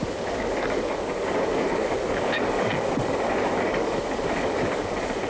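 Steady running noise of a moving passenger train heard from inside a sleeping car, with a few small clicks about two and a half seconds in.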